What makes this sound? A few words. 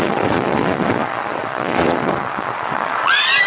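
horse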